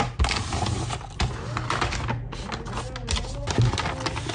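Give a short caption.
Stiff wrapping paper rustling and crackling as it is folded by hand around a flat canvas board, with sharp clicks and light taps against the table as the folds are pressed down.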